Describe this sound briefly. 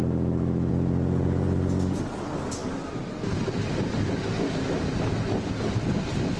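Diesel engine of an FS ALn 668 railcar pulling under power, its note climbing steadily as the railcar gathers speed.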